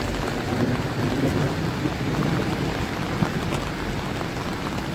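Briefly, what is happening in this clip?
Heavy rain falling steadily onto a flooded street.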